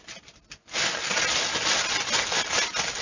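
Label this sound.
plastic packaging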